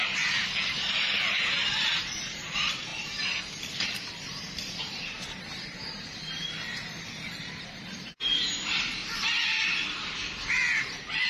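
Birds calling in short, repeated calls, with a brief break in the sound about two-thirds of the way through.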